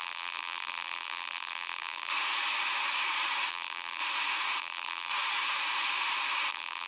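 Radio static: a steady hiss from an SDR receiver demodulating the 263.58 MHz FLTSATCOM UHF satellite channel while no one is transmitting on it.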